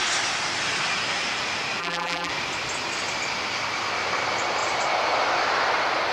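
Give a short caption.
Boeing 757 jet engines running at taxi power as the airliner turns and lines up on the runway.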